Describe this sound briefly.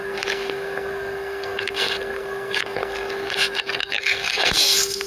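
Handheld camera handling noise: scattered sharp clicks and knocks over a steady hum.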